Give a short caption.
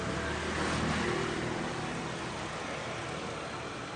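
Road traffic.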